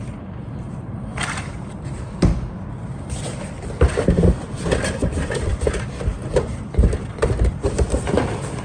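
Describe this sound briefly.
Plastic model kit parts, sprues and the kit box being handled: irregular light clicks, rattles and rustling.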